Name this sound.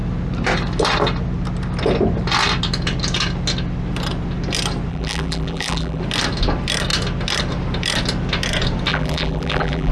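ratchet binder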